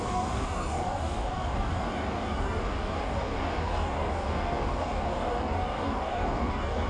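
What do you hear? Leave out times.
Brussels Metro train running underground, heard from inside the passenger car: a steady rumble of wheels on rails.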